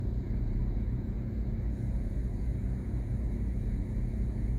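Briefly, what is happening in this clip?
Steady low rumble and hum of background machinery.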